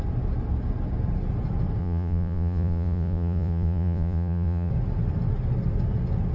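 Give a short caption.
Combine harvester running while cutting soybeans, a steady engine hum over a low rumble.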